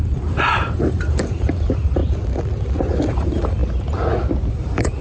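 Mountain bike on a dry dirt trail: a steady low rumble with scattered clicks and rattles, and one sharp knock near the end.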